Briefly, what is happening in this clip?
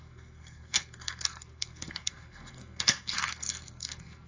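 Scissors snipping through laminated glossy photo sticker paper: a string of separate sharp snips and crackles of the stiff sheet.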